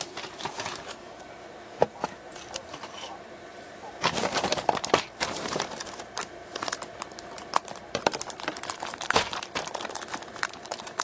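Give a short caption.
Thin clear plastic bags crinkling and rustling as plastic toy train cars are handled and slid out of them, with scattered small clicks.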